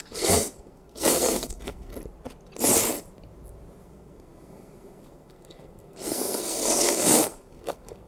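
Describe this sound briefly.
Close-miked slurping of spicy knife-cut noodle soup: a string of loud, short slurps.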